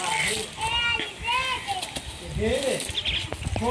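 People's voices talking in short phrases, somewhat distant and not close to the microphone; no donkey braying is heard.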